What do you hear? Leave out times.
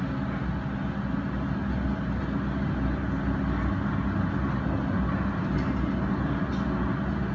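Diesel engine of a Komatsu hydraulic excavator running steadily as it digs, a constant low drone with a steady hum.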